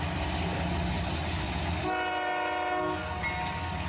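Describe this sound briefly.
Approaching CSX GE ES40DC diesel locomotive, its engine rumble growing steadily louder, sounding its air horn for a grade crossing.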